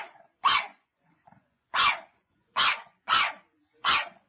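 Young pit bull-type puppy barking: about seven short, high-pitched barks, spaced unevenly with a longer gap about a second in.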